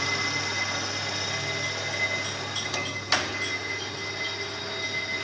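Belt-driven collet-type screw grooving machine running steadily, with a thin high whine and light ticking, and one sharp clack about three and a half seconds in.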